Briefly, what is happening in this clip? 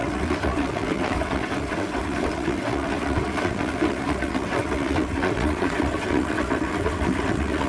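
Asko 12605 front-loading washing machine in its final rinse.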